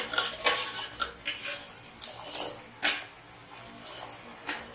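Steel ladle stirring sugar syrup in a stainless steel pot: irregular scrapes and clinks of the ladle against the pot with sloshing liquid, and syrup poured back into the pot near the end.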